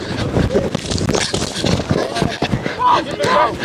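Irregular knocks and thumps picked up by a lacrosse player's body-worn microphone during play, with faint shouted voices about three seconds in.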